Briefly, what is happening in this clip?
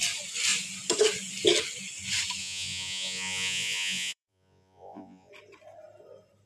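Chicken innards, round eggplant and scallions sizzling in a pan while a spatula stirs and scrapes them, with frequent clicks of the spatula against the pan.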